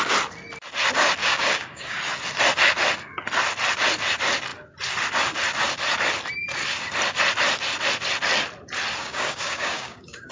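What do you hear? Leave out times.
Wet vine stems and leaves being rubbed back and forth by hand on a flat stone grinding slab.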